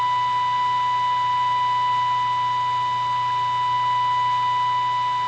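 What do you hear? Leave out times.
Steady audio test tone from the 1932 Tiffany Tone radio: the signal generator's modulated 465 kHz signal coming through the set's IF stages during alignment, over a low hum.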